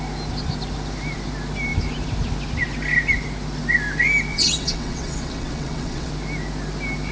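Small songbirds chirping: a few short notes clustered about one and a half to four and a half seconds in, one quick note sweeping sharply upward about four and a half seconds in, and a couple more near the end, over a steady low background hum.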